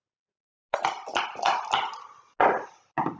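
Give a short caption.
Backgammon checkers knocked down on a wooden board, three short clacks.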